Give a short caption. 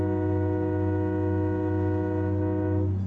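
Horn of a 1943 GE 80-ton diesel-electric switcher sounding for a road crossing.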